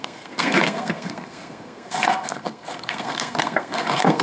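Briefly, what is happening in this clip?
A toy's blister-card packaging being opened by hand: the stiff clear plastic blister crinkling and crackling and the cardboard backing being pulled and torn, in irregular bouts with short pauses.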